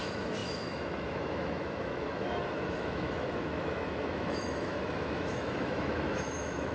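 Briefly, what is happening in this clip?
Intermodal freight train rolling past: a loud, steady rumble and rattle of wheels on rail.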